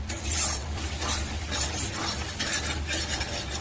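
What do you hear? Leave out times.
Spatula stirring and scraping a spice paste as it sizzles in oil in a kadai (wok): the masala is being fried until the oil separates from it. The irregular scrapes sit over a steady sizzle.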